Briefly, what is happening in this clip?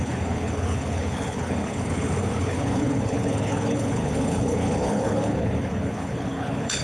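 Steady low background rumble.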